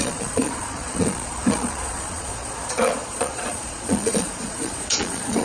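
Scattered light clicks, knocks and scrapes of a metal tire tool levering a small lawn mower tire's bead over its wheel rim.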